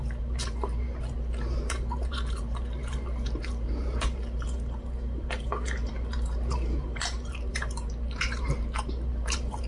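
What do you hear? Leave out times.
A person chewing a mouthful of Korean fried squid (ojingeo twigim) with the mouth close to the microphone: faint, irregular crunches and wet mouth clicks.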